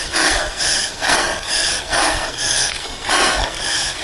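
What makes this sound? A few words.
breathing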